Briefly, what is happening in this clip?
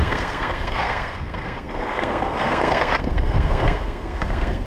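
Skis scraping and hissing over packed, chopped-up snow while wind buffets the microphone, the skier slowing almost to a stop.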